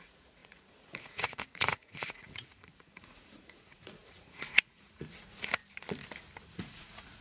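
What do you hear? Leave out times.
Footsteps on a narrow wooden spiral staircase.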